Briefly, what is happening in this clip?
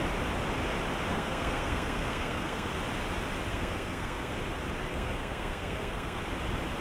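Ocean surf breaking on a sandy beach: a steady wash of waves.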